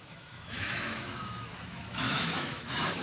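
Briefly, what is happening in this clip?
Monster truck engine revving hard.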